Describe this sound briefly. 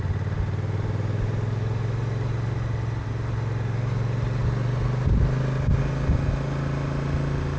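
Honda NT1100's parallel-twin engine running at road speed.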